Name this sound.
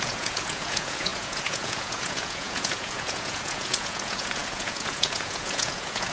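rain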